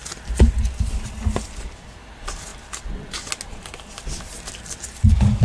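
Trading cards handled by gloved hands: faint rustling and light clicks of card edges, with soft low thumps about half a second in and again near the end as cards are set down on the table.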